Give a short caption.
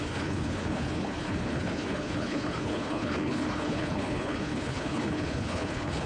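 Freight flatcars loaded with steel coils rolling past: a steady rumble of steel wheels on rail, with clickety-clack as the wheels cross the rail joints.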